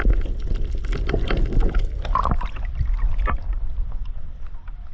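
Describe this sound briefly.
Sea water sloshing and gurgling around a camera held underwater and at the surface, with a muffled low rumble and many sharp clicks and knocks from handling.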